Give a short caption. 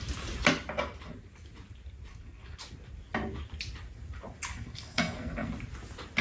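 Two people eating tofu stew with chopsticks and spoons: mouth sounds of chewing and slurping, with short, irregular clicks of the utensils against bowls and a metal tray.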